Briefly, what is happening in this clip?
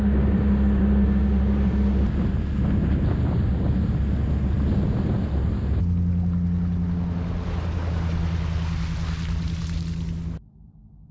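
A boat motor running steadily under heavy wind noise on the microphone.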